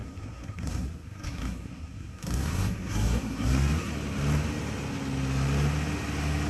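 A motor vehicle's engine running close by, becoming much louder about two seconds in, its pitch rising in steps and then holding steady.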